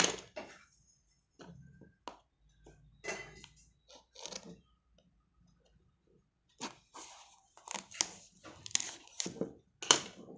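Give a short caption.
Clear plastic shrink-wrap being torn and peeled off a smartphone's cardboard box. A few scattered crinkles and taps come first.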